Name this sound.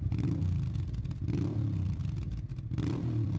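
motorcycle engine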